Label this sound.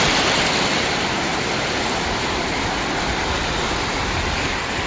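ocean waves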